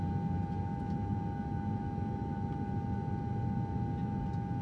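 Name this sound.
drone sound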